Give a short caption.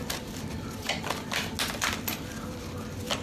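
A deck of tarot cards shuffled by hand: a scatter of soft, irregular clicks and snaps as the cards slap together, over a faint steady hum.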